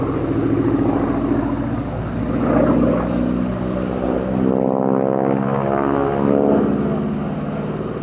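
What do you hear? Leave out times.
North American SNJ-3 Texan's Pratt & Whitney R-1340 Wasp nine-cylinder radial engine and propeller flying aerobatics, swelling and dropping in pitch as the plane passes.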